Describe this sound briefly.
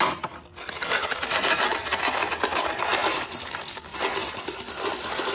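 Small candies pouring out of cardboard boxes and a tube and rattling onto a heap of candy in a toilet bowl, in several pours separated by brief pauses.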